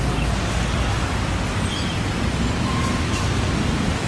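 Steady low rumble of road traffic as an LPG tanker truck drives over a railway level crossing, with a few faint short high chirps.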